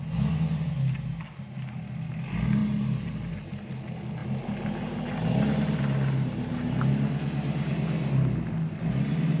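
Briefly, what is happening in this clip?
Pickup truck towing an enclosed trailer, its engine running steadily with tyre noise on wet pavement.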